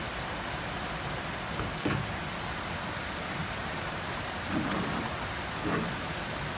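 Kitchen knife working along a small whiting on a plastic cutting board, butterflying it from the back. There is one sharp tap about one and a half seconds in and two softer knocks near the end, over a steady rushing noise of flowing water.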